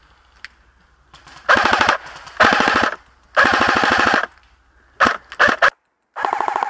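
Airsoft rifle firing on full auto in rapid bursts. There are four bursts of half a second to a second each, with a couple of short bursts between them.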